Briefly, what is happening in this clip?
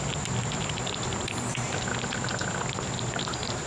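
A cat eating tuna from a small bowl close to the microphone.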